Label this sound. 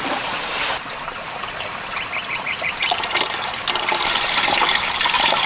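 pouring milk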